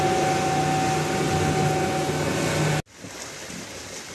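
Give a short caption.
Fishing boat engine running at speed, a steady drone with rushing wake water and wind.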